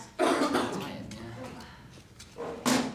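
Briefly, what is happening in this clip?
People talking.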